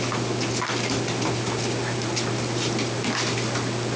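A litter of puppies eating dry kibble from a bowl and shuffling on a plastic tarp: scattered small crunches, clicks and crinkles, with a steady low hum underneath.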